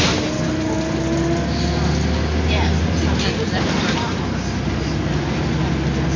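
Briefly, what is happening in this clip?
Volvo B7RLE single-deck bus heard from inside the cabin, its inline-six diesel engine and drivetrain running steadily under way, with a whining engine note that rises and falls as it pulls away and changes gear.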